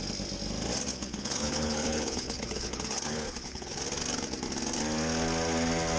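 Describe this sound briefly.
Small 50cc two-stroke engine of an Evo 2x stand-up scooter running loudly with a high whine.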